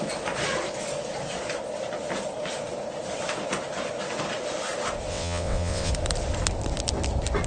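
Soft knocks and rustles of split firewood being handled. About halfway through, a low rumble sets in with many small sharp clicks.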